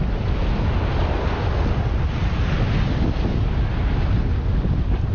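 Whitewater rapid rushing and churning around a kayak's bow, a loud steady rush of moving water heard close up.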